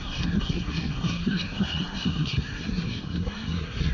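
Daiwa Crossfire LT 1000 spinning reel cranked steadily through a lure retrieve, its gears giving a pulsing whir, over a constant low rumble of wind buffeting the microphone.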